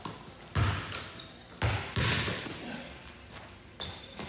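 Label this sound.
basketball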